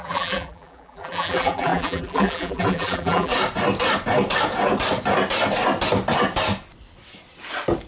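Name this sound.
file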